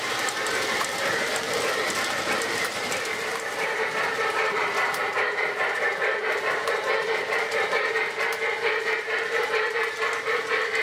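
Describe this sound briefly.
Sound system of a brass O-gauge Southern Pacific GS-4 steam locomotive model (QSI QS2 Plus board) playing a rhythmic steam exhaust, with the clatter of the model train's wheels on the track as it runs past.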